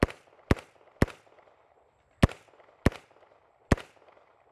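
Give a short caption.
Shots from a CMMG Banshee MK10 10mm pistol, about two dozen rounds of Federal 180-grain ammunition fired one at a time through a loaded magazine.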